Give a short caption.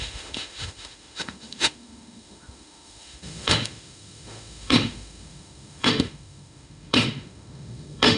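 Wooden pick handle and iron head rubbing and scraping as the head is worked onto the handle.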